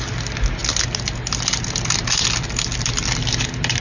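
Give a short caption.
Clear plastic shrink-wrap crinkling and tearing as it is picked at and peeled off a card deck box, in many small irregular crackles.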